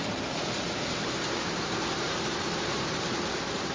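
Multi-crop thresher running steadily: a loud, even rushing noise with a low steady hum, along with threshed pearl millet grain pouring from the outlet chute into a metal pot.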